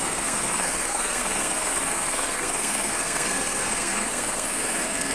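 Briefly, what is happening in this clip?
Helicopter in flight, heard from aboard: a steady, loud rotor and engine noise with a constant high whine, unchanging throughout.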